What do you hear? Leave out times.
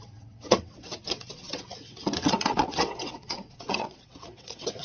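Plastic mailer bag and packaging being torn open and handled: irregular rips, rustles and crinkles in clusters.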